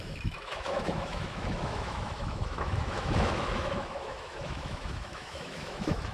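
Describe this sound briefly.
Wind buffeting the microphone in uneven gusts over waves washing around a small fishing boat in choppy sea.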